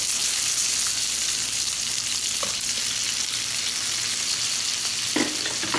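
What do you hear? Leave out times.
Sliced meat sizzling on a round tabletop Korean barbecue grill.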